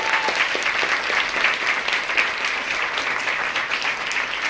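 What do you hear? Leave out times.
Audience applauding steadily with dense clapping after a dance performance ends.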